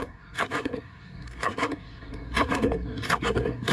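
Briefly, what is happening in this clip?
Knife chopping vegetables on a cutting board.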